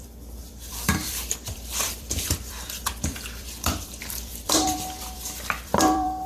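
A spice jar knocking against a stainless steel mixing bowl while raw chicken is seasoned. There is a string of scattered taps, and the two loudest, about four and a half and five and a half seconds in, leave the bowl ringing briefly.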